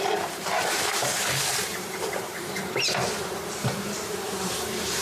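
Honeybee colony in an opened wooden hive buzzing as a steady hum. A few brief scrapes and knocks come about a second and a half and three seconds in as the galvanized metal lid is handled and lifted off.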